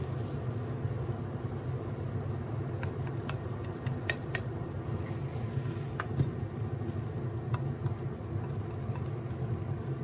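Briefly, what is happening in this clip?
Steady low hum of a kitchen fan running.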